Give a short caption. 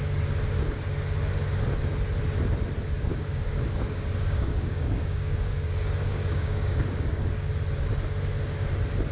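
Tow boat's engine running steadily at speed, over the rush of its wake and wind on the microphone.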